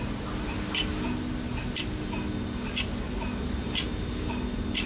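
A clock ticking: one sharp tick every second with a fainter click between, over a faint steady hum.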